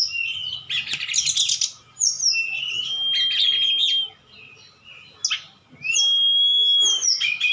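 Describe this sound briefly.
Caged songbirds, an SRDC (sikatan rimba dada coklat) and a tledekan gunung, singing against each other in a duel: a fast run of high whistled notes, quick sweeps and trills, phrase after phrase with short pauses between them.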